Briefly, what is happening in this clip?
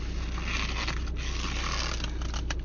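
Black leather gloves creaking, scraping and rubbing as they are pulled on and handled.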